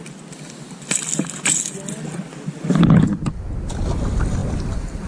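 Light metallic clinks and rattles of pliers against a plastic plug's treble hooks as a small mangrove snapper is unhooked. About three seconds in comes a loud thump, then a steady low rumble.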